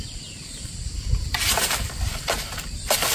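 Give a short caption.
Rural outdoor ambience: insects droning steadily, with a few scattered bird chirps.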